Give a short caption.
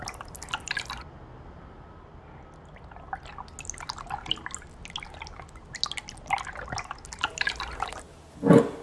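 Liquid dripping: scattered small drops.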